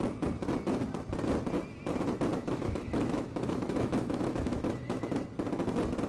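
Rapid barrage of aerial firework shells bursting close by: dense overlapping booms and crackling with hardly a gap between bursts.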